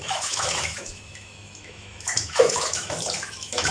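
Water splashing and sloshing in a small plastic basin as a cat is washed in it. It comes in bouts, with a quieter stretch in the middle and louder splashing in the second half.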